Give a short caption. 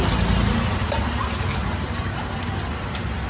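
Steady low roar of the gas burner under a wok of heating oil.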